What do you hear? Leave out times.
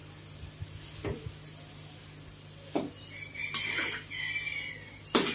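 Metal spatula stirring and turning food in a wok: scattered scrapes and clinks against the pan.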